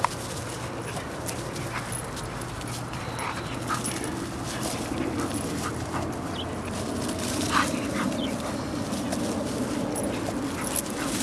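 Pit bulls giving short, excited whines and yips here and there while chasing a flirt-pole lure, over a steady rushing noise that grows louder about halfway through.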